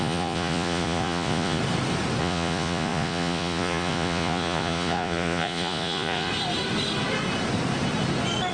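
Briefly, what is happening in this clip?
Busy motorbike and car street traffic with vehicle horns honking.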